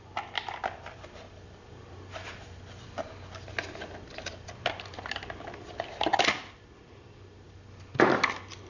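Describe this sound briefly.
Hard plastic of a CPAP machine's blower housing clicking, knocking and scraping as it is pried apart by hand to get at the electric motor buried inside.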